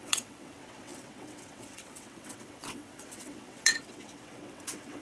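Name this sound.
meat grinder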